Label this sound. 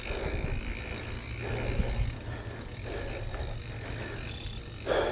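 breathing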